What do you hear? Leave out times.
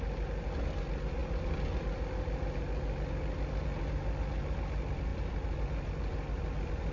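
Optare Solo SR single-deck bus heard from inside the rear of its passenger saloon: a steady low engine and drivetrain rumble with a steady whine over it, and a few brief rattles from the interior.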